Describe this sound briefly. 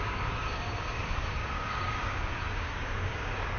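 Airbus A330-223 airliner's twin Pratt & Whitney PW4000 turbofans at low taxi thrust as it taxis onto the runway: a steady jet rumble with a faint high whine.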